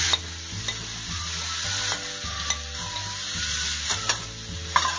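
Damp flattened rice flakes (poha) stirred into a hot pan with a wooden spatula, with a light sizzle of frying and several sharp clicks of the spoon and spatula against the plate and pan.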